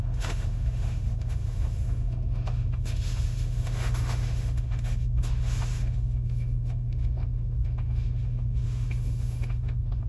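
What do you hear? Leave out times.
Steady low hum inside a parked car, with faint scattered rustling and small ticks from a paper burger wrapper being handled.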